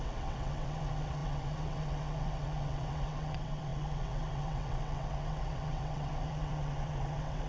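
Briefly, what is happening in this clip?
Twin turboprop engines and propellers of a Short SC.7 Skyvan heard inside the cockpit in flight.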